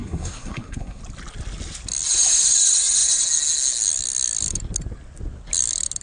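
Large spinning reel buzzing under the pull of a hooked grass carp during the fight, in a long spell of nearly three seconds starting about one and a half seconds in and a shorter one about a second long near the end. Wind and water wash rumble underneath.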